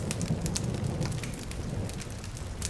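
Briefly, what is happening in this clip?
Steady rain with a wood fire crackling and popping, as a cozy rain-and-fireplace ambience.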